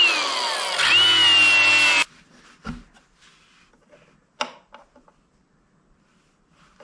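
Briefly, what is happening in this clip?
Angle grinder running against the metal bottom plate of a washing-machine drum.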